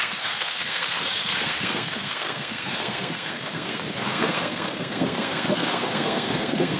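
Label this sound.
wind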